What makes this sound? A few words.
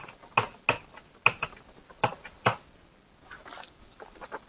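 writing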